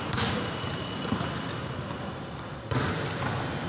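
Volleyball being struck: two loud smacks about two and a half seconds apart, each ringing on in the echo of a large hall.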